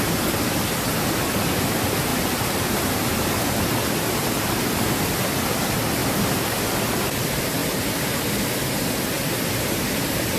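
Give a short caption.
Steady rush of falling water from a small waterfall cascading over rocks.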